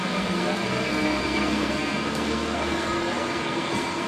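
Electric multiple unit (EMU) local train moving away along the platform as its last coach recedes: a steady electric hum with several held tones over running-gear noise.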